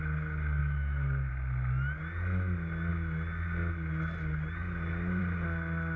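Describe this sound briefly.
Electric motor and propeller of a Multiplex FunCub model floatplane running as it taxis on the water, whining with several quick rises in pitch.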